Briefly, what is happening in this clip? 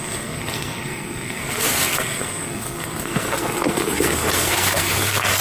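Rustling of tall grass and leaves with shallow water and mud sloshing as a fish trap is worked into place by hand.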